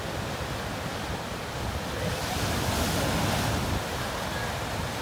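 Atlantic surf breaking and washing over rocky ledges, with one wave crashing louder about one and a half seconds in. Wind rumbles on the microphone.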